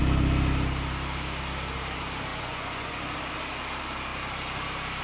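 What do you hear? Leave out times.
Honda Civic four-cylinder engines running in a string of clips. First a steady drone from a Civic hatchback on a chassis dyno.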